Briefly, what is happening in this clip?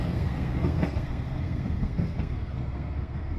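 JR Shikoku 2000 series diesel railcar running.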